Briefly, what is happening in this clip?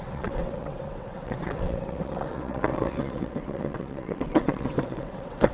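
Pantheon Trip drop-through longboard rolling on asphalt: a steady wheel rumble with scattered clicks and knocks as the wheels cross joins and cracks.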